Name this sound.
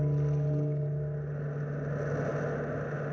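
bell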